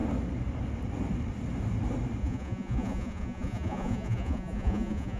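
Running noise of a Nankai 8300 series electric train heard from inside the leading car: a steady, low rumble of wheels on rail and running gear at speed.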